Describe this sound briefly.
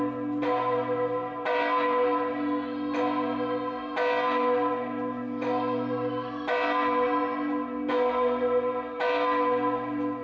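The Kajetansglocke, a 2,384 kg bronze church bell tuned to B (h°) and cast in 1967 by Karl Czudnochowsky, swinging alone in its new oak bell frame.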